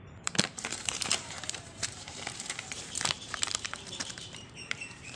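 Plastic spice packet crinkling as turmeric powder is shaken out of it, a run of quick, irregular crackles.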